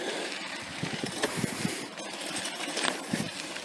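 Bicycle rolling over a dirt road: tyres crunching, with irregular small knocks and rattles over a steady hiss.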